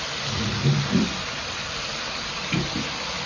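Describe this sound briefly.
Meat frying in oil in a wok: a steady sizzle, with a metal spatula scraping and clinking against the pan as the pieces are stirred.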